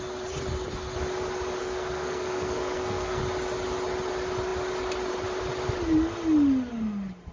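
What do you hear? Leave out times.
Wet/dry shop vacuum running steadily as it sucks sand out of a kayak's hull.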